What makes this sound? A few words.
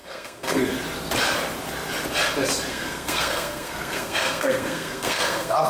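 medicine ball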